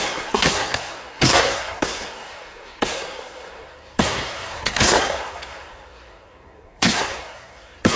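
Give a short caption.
Aerial fireworks display heard from the firing position: shells launching from their mortars and bursting overhead in a rapid series of sharp bangs, each trailing off. The bangs come in clusters.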